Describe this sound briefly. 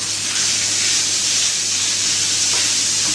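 Raw minced pork and fried onion sizzling steadily in a hot frying pan as the freshly added meat is stirred with a wooden spatula, with a couple of short knocks of the spatula against the pan.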